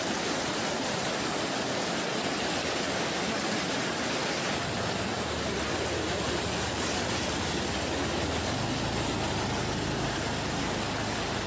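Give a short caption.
Floodwater rushing down a flooded street in a steady, loud rush of churning water, the street running like a river after a night of heavy rain.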